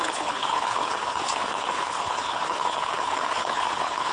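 Steady rain falling, with scattered drops ticking.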